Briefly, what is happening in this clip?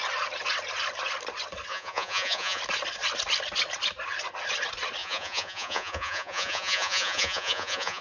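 Wire whisk beating yogurt and gram flour in a plastic bowl. A few scattered knocks and clinks come first.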